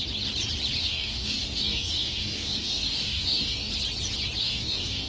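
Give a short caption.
Many birds chattering at once, their high chirps running together into a steady, unbroken din.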